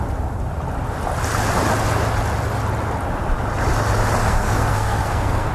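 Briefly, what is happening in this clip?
A soft rushing noise that swells and fades in surges, like surf, over a steady low hum.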